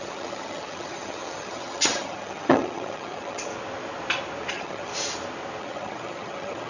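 Compressed air hissing steadily through an air chuck into the air valve of a water heater expansion tank as its precharge is pumped up to about 50 PSI. About two seconds in the flow stops with a sharp burst of hiss, then comes a click and several short puffs of air at the valve.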